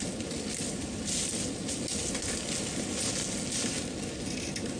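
Light crackling and rustling with scattered clicks, and one sharp click about two seconds in, from capercaillie skin with feathers being handled and broken into small bait pieces.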